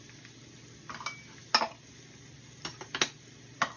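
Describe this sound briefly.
Kitchen utensils and dishes clinking: a spoon knocking against a bowl and pan in several short, sharp clinks scattered through, over a faint steady sizzle of frying.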